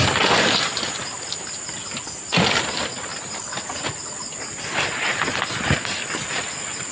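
Two sharp machete strikes on a woody stem, about two and a half seconds apart, with a few lighter knocks between. A steady high insect buzz runs underneath.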